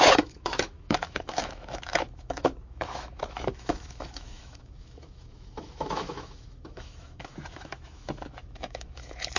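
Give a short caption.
Plastic wrappers of trading-card packs being torn open and crinkled, with cards shuffled and handled.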